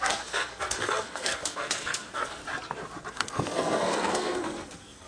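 Yellow Labrador puppy panting excitedly, with quick clicks of its claws on a hardwood floor. About three and a half seconds in, a sliding glass door rolls open for about a second.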